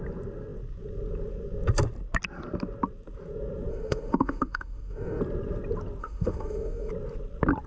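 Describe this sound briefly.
Muffled underwater sound through a camera's waterproof housing: a steady low water wash with many scattered short clicks and knocks.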